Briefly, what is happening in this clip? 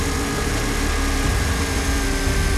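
Align T-Rex 500 electric RC helicopter in flight, heard from its onboard camera: a steady whine from the motor and drive gears over a dense low rumble of rotor wash and wind on the microphone.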